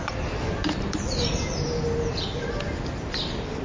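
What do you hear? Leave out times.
A metal spoon clinking against a steel pot and an enamel plate as food is spooned out: about seven sharp clinks.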